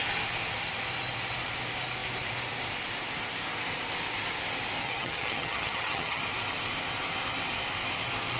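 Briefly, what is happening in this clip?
Band sawmill blade cutting lengthwise through an acacia log, with the mill's motor running steadily under the hiss of the cut.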